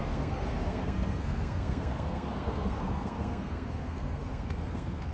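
City street traffic: a steady wash of cars running along a busy avenue, with no single event standing out.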